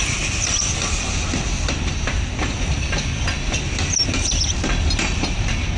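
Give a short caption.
Freight train cars rolling steadily past with a low rumble. Many short, high squeaks and faint clicks come at irregular moments throughout.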